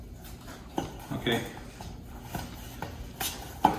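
Soft, scattered knocks and scrapes of a metal cake pan being handled while a stick of butter is rubbed around inside it to grease it, with a few short clicks over a quiet background.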